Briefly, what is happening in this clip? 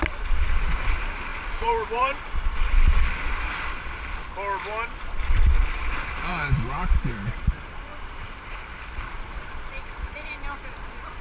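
Steady rushing of river water through a riffle around an inflatable raft.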